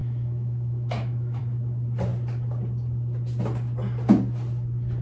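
Boxes and containers being set down and shifted on top of a refrigerator: a few light knocks and clunks, the loudest about four seconds in, over a steady low hum.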